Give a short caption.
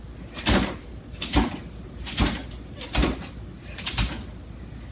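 A child hopping on one foot along a low floor balance beam.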